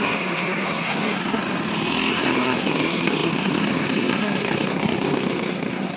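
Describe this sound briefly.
The small engines of a pack of racing karts running together as they circle the dirt oval at slow lineup pace.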